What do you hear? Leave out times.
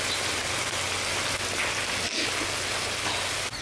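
Chicken and vegetables sizzling in sauce on a large round griddle, stirred and tossed with wooden spatulas that scrape and knock against the pan.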